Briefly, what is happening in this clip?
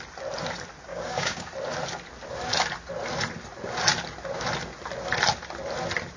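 Brastemp Ative 11 kg top-load washing machine agitating a load in soapy water with its lid open.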